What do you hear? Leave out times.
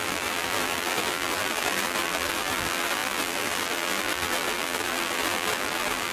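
Steady rushing of a mountain stream.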